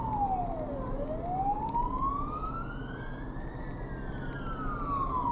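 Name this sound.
ambulance siren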